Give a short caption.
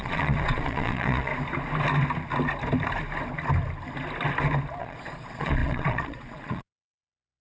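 Small racing boat's engine running loud and close.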